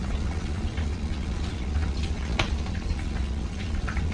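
Shell-on shrimp deep-frying in oil in a skillet: a faint, steady sizzle with scattered light clicks and pops, one sharper click about two and a half seconds in, as the shrimp are lifted out with tongs.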